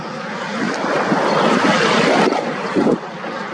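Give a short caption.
Wind on the microphone over small waves washing across a shallow tidal islet.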